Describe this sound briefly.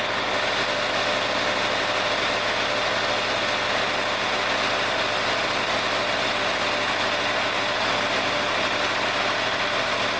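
Wood-Mizer LT40 Wide band sawmill's engine running steadily between cuts.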